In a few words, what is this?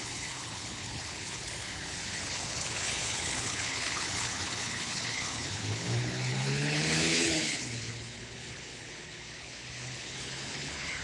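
kitten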